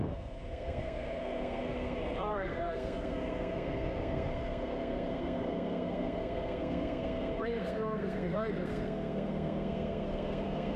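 Yamaha 450 single-cylinder dirt bike engine running at a steady pace while being ridden, its note holding level throughout.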